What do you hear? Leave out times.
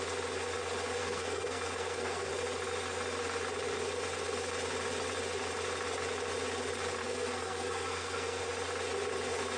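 Warco metal lathe running with its chuck spinning, giving a steady mechanical hum and whine.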